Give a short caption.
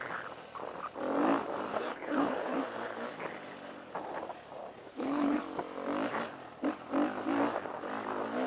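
KTM 350 EXC-F dirt bike's single-cylinder four-stroke engine revving up and down as it is ridden hard over rough trail, with clattering knocks from the bike over bumps.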